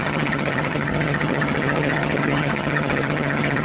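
Black taxi cab's engine idling steadily at the kerb, with one small click about two and a half seconds in.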